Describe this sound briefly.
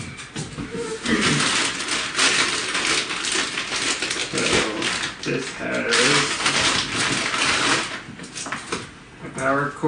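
A large cardboard shipping box being opened by hand: flaps pulled apart, with irregular sharp crackles and tearing sounds from the cardboard and packing tape.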